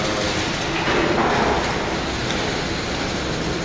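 A steady low rumble and hiss of background noise, with a louder patch of hiss from about a second in to about two seconds in.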